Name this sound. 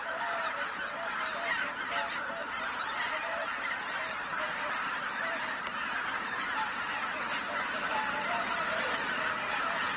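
goose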